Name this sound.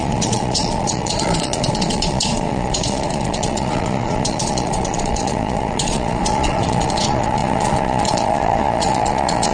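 knife cutting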